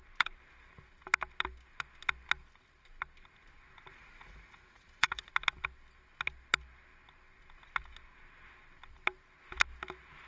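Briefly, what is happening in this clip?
Downhill mountain bike rattling over a stony dirt trail at speed: a constant clatter of sharp clicks and knocks from the bike and tyres.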